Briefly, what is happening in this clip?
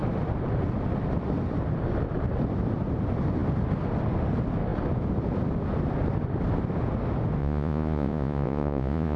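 Steady wind rushing over the camera's microphone, mixed with road and tyre noise from a vehicle driving at speed.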